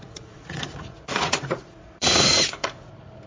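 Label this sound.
power ratchet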